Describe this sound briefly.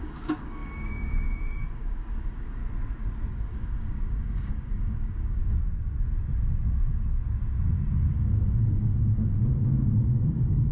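Škoda 39T tram heard from on board.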